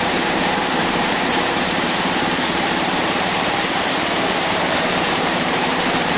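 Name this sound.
wood chipper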